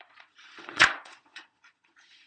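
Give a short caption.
A hardcover picture book being handled and its pages turned: paper rustling and flapping.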